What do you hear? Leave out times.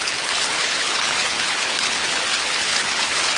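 Steady rain falling: an even hiss with a few sharper ticks scattered through it.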